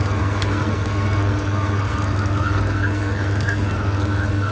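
Hot-air rework blower running steadily, a low hum with a high, wavering whine, as it heats the solder of an old USB charging connector on a circuit board. One small click comes about half a second in.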